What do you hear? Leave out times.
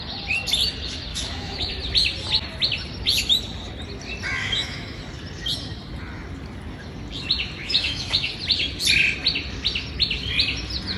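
Small birds chirping and twittering in quick bursts, faint against a quiet background. Under them are soft taps and squelches from a metal masher pressing boiled pumpkin in a pan.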